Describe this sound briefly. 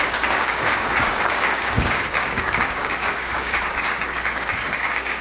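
Audience applauding.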